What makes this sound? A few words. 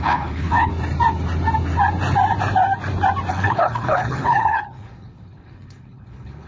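truck tyres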